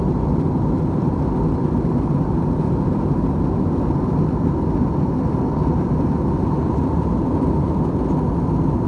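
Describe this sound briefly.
Steady cabin drone of a jet airliner in cruise: engine and airflow noise, loud and even, with a faint steady hum.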